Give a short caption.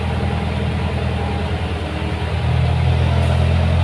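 A steady low hum of a motor or machine, swelling and easing a little in loudness.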